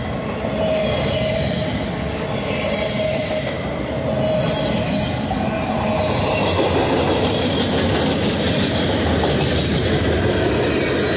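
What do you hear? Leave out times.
Autorack freight cars of a Union Pacific manifest train rolling past close by: a steady rumble and clatter of steel wheels on the rails, with steady squealing tones from the wheels.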